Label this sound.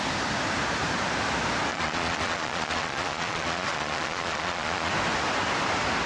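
wind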